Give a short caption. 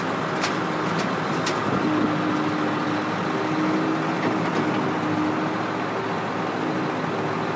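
Badger 1085D rubber-tire excavator's diesel engine running steadily under load as the bucket digs soil.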